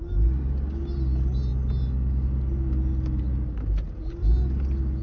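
Off-road vehicle's engine rumbling as it drives along a soft sand track, the engine note rising and falling with the throttle and surging a few times. A few light knocks.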